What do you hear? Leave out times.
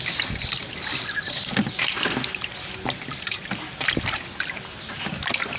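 Wet tomatoes and a mango being set into a plastic basket of vegetables: scattered irregular knocks and soft taps of produce against produce and plastic.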